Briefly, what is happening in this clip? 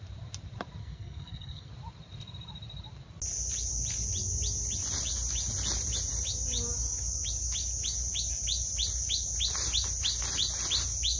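Tropical forest ambience.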